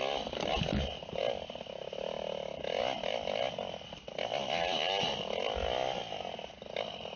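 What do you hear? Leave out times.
Honda XR250R enduro bike's single-cylinder four-stroke engine, revving up and down again and again as it is ridden through soft, muddy ground.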